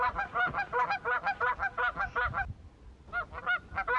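Geese honking in a quick run of calls, about five a second, breaking off briefly after about two and a half seconds and then starting again.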